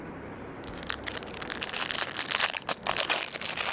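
Clear plastic wrapping on a pack of trading cards crinkling as it is handled and torn open. It starts about a second in as a quick run of sharp crackles and grows louder.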